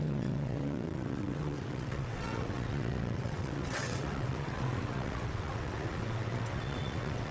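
Steady road-traffic noise with engine rumble, a passing engine fading out in the first second. There is a brief sharp rustle about four seconds in.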